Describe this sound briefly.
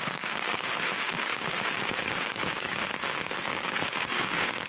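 Heavy rain falling steadily: a dense, even hiss made of countless small drop hits.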